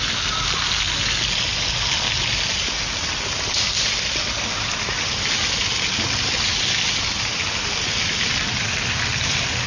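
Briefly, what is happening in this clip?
Water running over an artificial rock waterfall and along a stream: a steady rushing hiss.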